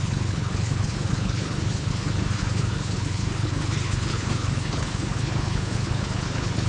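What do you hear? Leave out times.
A 300cc two-stroke dirt bike engine running steadily at low revs, with a steady hiss over it.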